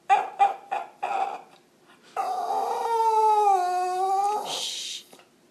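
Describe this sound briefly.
Small dog whining.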